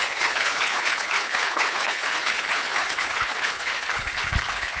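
Audience applauding, dense and steady, dying away just after the end. A few low thumps come about four seconds in.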